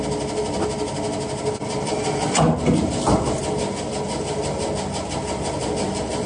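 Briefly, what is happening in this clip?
Steady hum of a motor running.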